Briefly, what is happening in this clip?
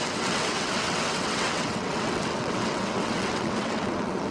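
Heavy rain and violent wind at the edge of a tornado beating against a vehicle, heard from inside.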